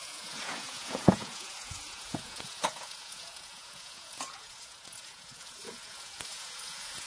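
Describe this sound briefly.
Wheat-flour batter sizzling on a hot iron tawa.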